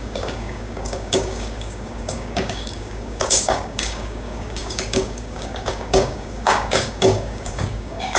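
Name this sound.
slime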